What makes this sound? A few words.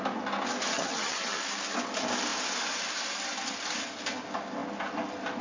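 corn sheller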